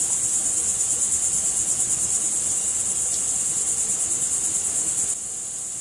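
Insects chirring in a steady, high, fast-pulsing trill, like crickets in a summer forest. The faint low background under it drops slightly about five seconds in.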